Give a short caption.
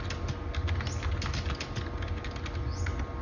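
Fast, continuous typing on an A1tech AS807 membrane gaming keyboard: a dense, irregular stream of soft key clicks.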